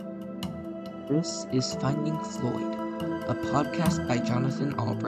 Sound effects > Human sounds and actions
This is finding floyd a podcast by Jonathan Albright. This podcast focuses on the process of trying to find the secret ninja Floyd from Mortal Kombat 1. Floyd is a mysterious ninja, and this is my attempt at trying to find him.
game, podcast, video